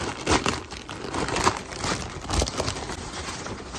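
Thin plastic delivery mailer bag crinkling and rustling in uneven bursts as hands rummage in it and pull a cardboard box out.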